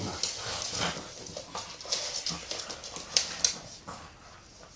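Cavalier King Charles Spaniel nosing and pushing a hand cream container about on a wooden floor: irregular short scrapes and knocks, mixed with the dog's own soft noises.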